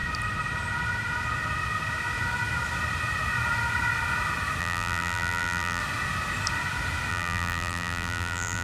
St. Elisabeth Kirchhof II, Wollankstraße, Berlin - siren, dripping tap, wind in the trees, birds and airplanes. Although it is relatively quiet in this graveyard, there is literally no place in Soldiner Kiez without aircraft noise from Tegel airport.
[I used the Hi-MD-recorder Sony MZ-NH900 with external microphone Beyerdynamic MCE 82]
St. Elisabeth Kirchhof II, Wollankstraße, Berlin - Sirene, tropfender Wasserhahn, Wind in den Bäumen, Vögel und Flugzeuge. Obwohl es auf dem Friedhof vergleichsweise still ist, gibt es im Soldiner Kiez buchstäblich keinen Ort, der von Fluglärm verschont bleibt.
[Aufgenommen mit Hi-MD-recorder Sony MZ-NH900 und externem Mikrophon Beyerdynamic MCE 82]
13 October, 11:45